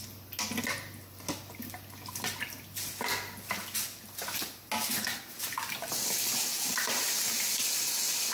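A spatula knocking, clinking and scraping against the stainless steel inner pot of an Instant Pot as watery soup is stirred, in irregular strokes. From about six seconds in, a steady hiss joins it.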